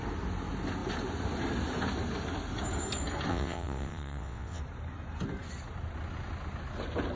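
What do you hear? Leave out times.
Diesel engines of heavy earthmoving machinery running steadily.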